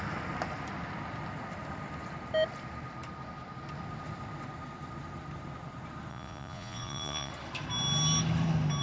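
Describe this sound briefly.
A hi-rail pickup truck drives past.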